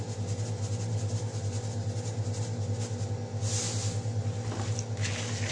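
A steady low machine hum with a few overtones, with brief soft rustles as salt is shaken into a hand and buckwheat-and-cheese filling is worked by hand in a plastic bowl.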